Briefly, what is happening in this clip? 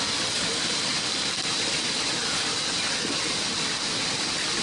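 Goats biting and chewing a tomato held out by hand, heard as scattered short clicks and chewing over a steady outdoor hiss.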